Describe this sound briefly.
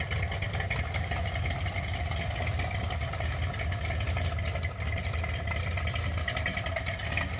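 Chevrolet big-block 454 V8, bored .060 over with forged pistons and a hydraulic roller cam, running steadily at idle on an engine run stand. It exhausts through open headers and straight pipes with no mufflers.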